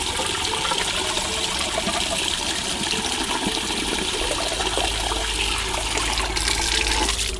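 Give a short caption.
Running water splashing into a basin as berries are rinsed in a colander.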